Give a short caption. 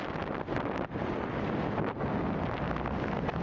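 Steady wind rushing over the microphone of a camera held in paragliding flight, with a few brief dips in the rush.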